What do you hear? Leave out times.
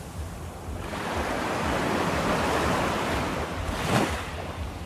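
Ocean waves breaking and washing on a shore.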